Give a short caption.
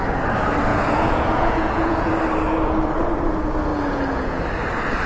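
Road noise of tyres on pavement with wind rushing.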